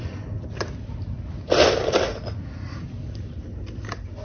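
Small plastic sewing clips clicking as they are snapped onto layered fabric and a zipper, a few separate clicks, with a short rustle of fabric being handled about two seconds in.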